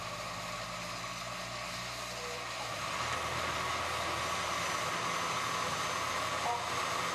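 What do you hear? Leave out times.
Countertop blender motor running as it purees a jar of cooked lentil soup.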